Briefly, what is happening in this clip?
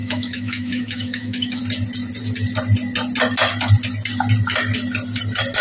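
A fork beating egg mixture in a ceramic bowl, with rapid irregular clinks against the bowl over a low hum.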